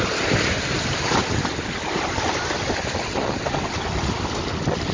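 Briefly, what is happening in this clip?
Wind buffeting the microphone over choppy river water lapping and splashing at the bank, a steady noise with no distinct events.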